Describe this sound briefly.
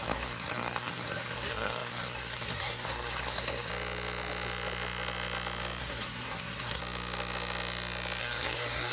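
Speaker driven at full volume with a 30 Hz sine wave, giving a loud, steady low buzz with a stack of distortion overtones.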